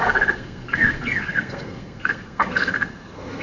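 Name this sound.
bulbul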